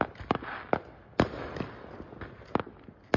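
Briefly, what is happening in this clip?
Aerial fireworks going off: a long run of sharp bangs in quick, irregular succession, each trailing off in a short rolling echo.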